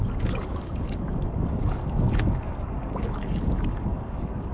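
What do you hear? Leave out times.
Kayak being paddled on calm water: irregular small splashes and drips from the paddle blades, with gurgling water over a steady low rumble.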